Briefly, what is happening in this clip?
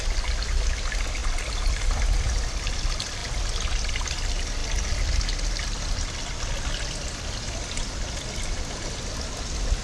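Running water of a small stream trickling and splashing steadily.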